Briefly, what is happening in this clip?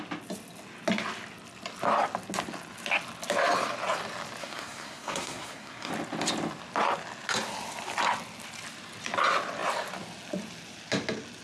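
Fried rice being stirred and scraped with a plastic spoon in a metal pot on the stove: irregular scrapes and knocks against the pot over a light sizzle as the rice fries with its soy sauce.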